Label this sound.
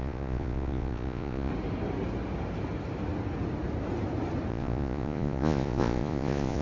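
tram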